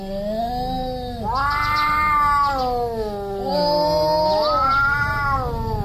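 Two male tomcats yowling at each other in a territorial standoff, the warning calls before a fight: long, drawn-out wavering cries that rise and fall in pitch, one call overlapping another around the middle.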